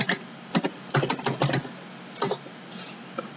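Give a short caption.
Typing on a computer keyboard.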